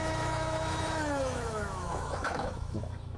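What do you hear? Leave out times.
Blender motor running when its wires are fed straight from a spare power cord.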